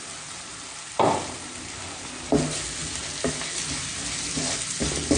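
Wooden spatula stirring a frying onion and spice mixture in a non-stick pan, with a few sharp knocks of the spatula against the pan starting about a second in, over a faint sizzle.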